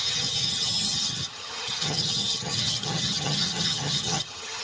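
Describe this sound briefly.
Angle grinder grinding down weld beads on sheet-steel floor panel, a harsh continuous grinding over the motor's whine.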